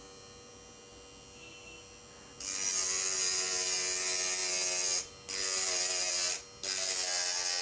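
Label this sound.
mini drill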